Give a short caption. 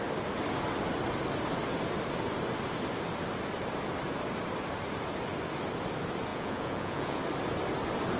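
Ocean surf breaking along a beach: a steady, even wash of waves with no single crash standing out.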